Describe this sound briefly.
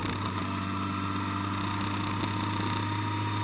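Motor vehicle's engine running steadily while driving along, a constant low drone with road noise.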